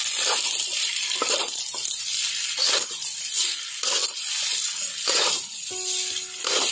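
Metal ladle and spatula scraping and tossing spaghetti in a wok, in sudden strokes about a second apart.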